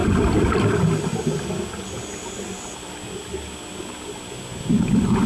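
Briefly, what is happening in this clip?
Scuba diver's exhaled breath bubbling out through a regulator underwater.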